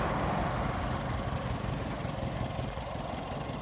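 Hindustan Contessa's four-cylinder petrol engine idling steadily, with a low, even pulse.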